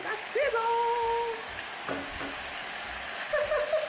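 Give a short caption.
Pepper paste of scotch bonnet peppers, onions, garlic and tomatoes sizzling loudly in hot vegetable oil in a pot, frying steadily as it is stirred with a wooden spoon. A voice lets out a few drawn-out exclamations over the sizzle.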